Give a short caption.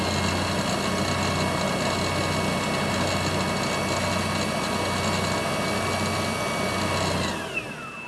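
Wood lathe running steadily with a motor whine while a paper towel is held against the spinning pen blank to apply a CA finish.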